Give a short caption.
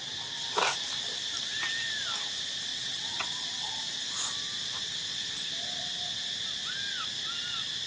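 Steady forest insect chorus, a continuous high drone, with scattered short chirps and a few brief, sharp high squeaks over it.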